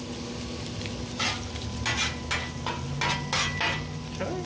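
Chopped bacon sizzling steadily in its own grease on a steel flat-top griddle, close to crisp. From about one and a half seconds in, metal spatulas scrape and clack against the griddle surface as the bacon is stirred, in a string of short strokes.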